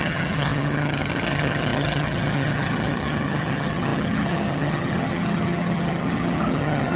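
Distant mototaxi engines, small motorcycle engines on three-wheel taxis, running with a steady hum whose pitch shifts slightly.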